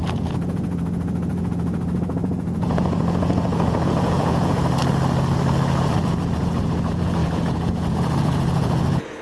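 Helicopter in low flight heard from inside its open cabin: a steady rotor and engine hum, with a louder rushing noise joining about two and a half seconds in. It cuts off suddenly near the end.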